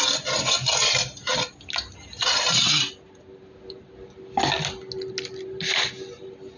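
Spoon scraping and clinking against a pot while soup is dished out into plastic containers: a run of scraping at first, another burst about two and a half seconds in, then a few separate knocks and clinks.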